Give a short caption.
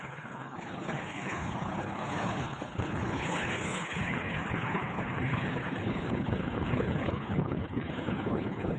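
Steady engine and wind noise from riding in a moving road vehicle.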